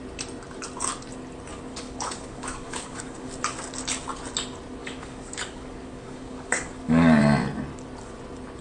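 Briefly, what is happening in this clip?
Soft, scattered mouth clicks and smacks of someone eating close to the microphone.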